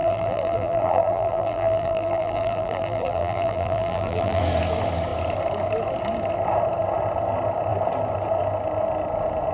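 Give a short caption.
Wind buffeting and road rumble on the microphone of a cyclist's action camera while riding a paved street, under a steady mid-pitched hum.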